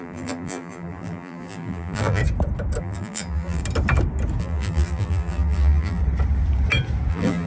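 Light clicks and taps of rear brake pads being pressed by hand into the caliper bracket of a 2010 Hyundai Elantra, with one sharper click about six and a half seconds in. A low steady rumble comes in about two seconds in.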